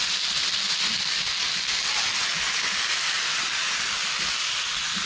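Cheese slices and ground meat sizzling on a hot plow-disc griddle: a steady frying hiss that eases off a little toward the end.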